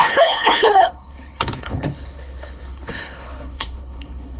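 A person coughing harshly for about a second, from the burn of an extremely hot chili chip, then a quieter stretch with a couple of small sharp knocks.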